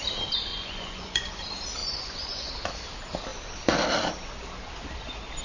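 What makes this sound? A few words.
knife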